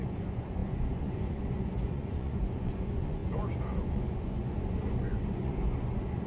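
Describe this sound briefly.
Steady drone of a semi truck running at highway speed, its diesel engine and tyre noise heard from inside the cab.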